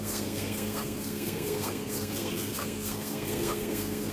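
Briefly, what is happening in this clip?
Hands rubbing and scratching through hair and over skin in a head massage: a dense, irregular run of quick, soft scratchy strokes over a steady low electrical hum.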